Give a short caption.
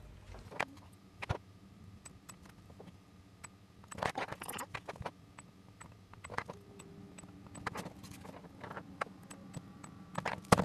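Battery spot welder's handheld copper probes snapping as they weld nickel-plated steel strip onto 21700 lithium-ion cells, a sharp click at each weld, irregularly spaced.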